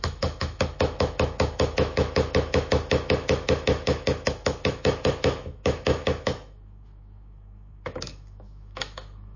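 Toy plastic hammer rapidly tapping a plastic chisel into a chalky dinosaur-egg dig kit to chip it open, about five even taps a second, stopping about six and a half seconds in. Two brief softer noises follow near the end.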